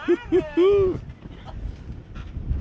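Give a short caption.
Strong wind buffeting the microphone.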